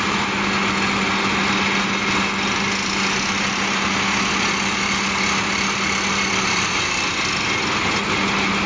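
Furukawa FRD HCR910 hydraulic crawler drill rig running loudly while drilling into rock: a steady engine drone under a broad, even hiss and clatter from the drill, unbroken throughout.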